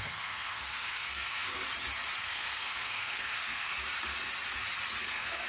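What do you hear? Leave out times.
Chicken pieces sizzling as they fry in hot oil with onion and garlic in a pot, turned with a wooden spoon.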